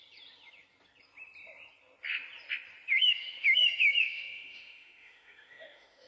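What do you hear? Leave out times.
Birds singing: repeated short chirps and trills.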